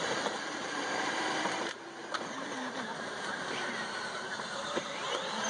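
Children's battery-powered ride-on toy cars driving over a dirt trail: a steady electric motor whine that wavers a little in pitch, over rough rolling noise from the plastic wheels, dropping in loudness about one and a half seconds in.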